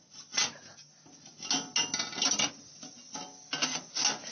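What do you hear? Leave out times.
Scraping and several sharp clicks as the sheet-metal pilot access cover of a gas furnace is fitted back into place and handled.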